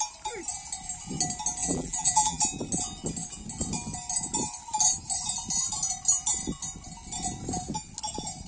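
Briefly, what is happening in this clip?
A small metal bell on a donkey's neck strap jingles and clanks irregularly as the donkey eats greens from a hand. Low, uneven thumps and rustles run beneath it.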